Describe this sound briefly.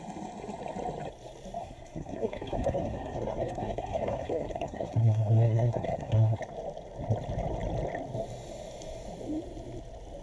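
Scuba diver's breathing heard underwater through a GoPro's waterproof housing.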